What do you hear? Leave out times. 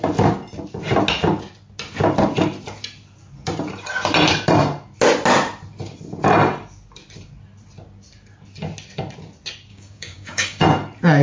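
A knife scraping around the inside edge of a round cake tin to loosen a baked sponge, with irregular metal scraping and clinks.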